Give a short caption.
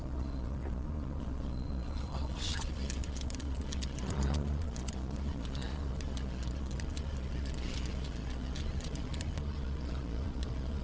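A boat's engine running steadily as a constant low drone, with wind and water noise over it and scattered light clicks and ticks.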